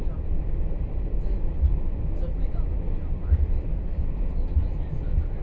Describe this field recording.
from Yilan Station to Luodong Station, Binaural recordings, Zoom H4n+ Soundman OKM II